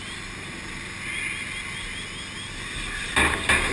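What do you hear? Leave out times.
Propane tank training fire burning with a steady hiss.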